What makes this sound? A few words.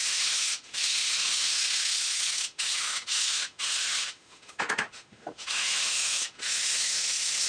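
hand sanding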